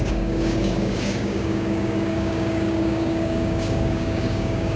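A steady machine hum holding two low tones, the higher one joining about two seconds in, with a few faint rustles near the start.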